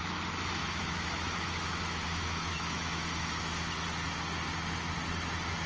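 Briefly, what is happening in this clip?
Diesel engine of a Shantui SD16L crawler bulldozer running steadily under load as it pushes dirt: a constant low engine hum under a broad mechanical noise.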